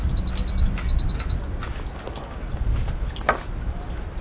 Heraklion Yacht Port - on a pier
port ambience. electric box malfunction, forgotten water hose, roar form the nearby airport, horns form the roundabout
28 September 2012, ~10:00